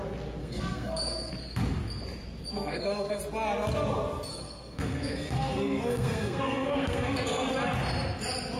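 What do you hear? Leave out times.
Basketball being dribbled on an indoor court, many short bounces and thuds, mixed with voices of players and spectators, all echoing in the gym.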